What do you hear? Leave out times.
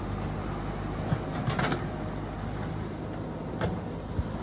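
JCB 3DX backhoe loader's diesel engine running steadily as the backhoe digs, with irregular sharp clanks and knocks of the bucket against rocks and stones.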